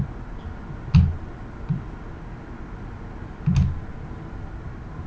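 Computer mouse buttons clicking four times, two of the clicks louder, about a second in and near four seconds in, over faint room noise.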